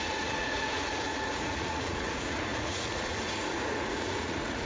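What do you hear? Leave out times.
Airbus A320neo's CFM LEAP-1A turbofan engines running at high power on departure: a loud, steady rushing noise with several high whining tones that hold their pitch.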